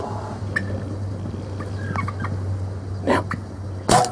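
Wild turkey longbeards fighting, giving short soft calls. Near the end a sudden loud sharp snap as a compound bow is shot at one of them, followed by a few quick sharp knocks.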